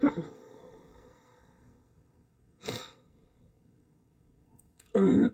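A woman breathing through her nose, with a short puff of breath about two and a half seconds in and a brief voiced sound, like a hum, near the end.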